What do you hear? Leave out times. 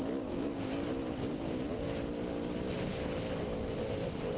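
Dirt bike engine running under way, its pitch rising and falling again and again as the throttle is worked over the trail, with wind rushing over the microphone.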